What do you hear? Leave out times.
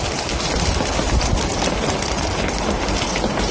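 Lamb skewers sizzling and spitting in a frying pan on a Trangia camping stove, a steady crackling hiss.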